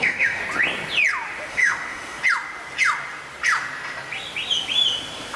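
Bird calls played through portable loudspeakers: a string of sharp whistled chirps, mostly sweeping down in pitch and some sweeping up, about one or two a second.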